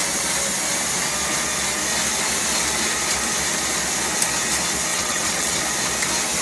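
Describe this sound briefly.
A small electric motor runs steadily, turning a 3D-printed filament spool winder that rewinds filament onto a Bambu Lab spool.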